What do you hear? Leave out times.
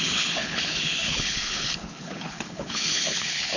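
Aerosol chain lube hissing as it is sprayed onto a motorcycle's drive chain, in three spurts.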